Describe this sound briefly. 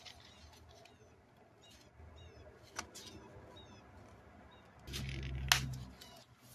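Close handling noise: disposable plastic gloves rustling and crinkling as they turn a plastic toy figure and its cardboard hang tag, with scattered light clicks.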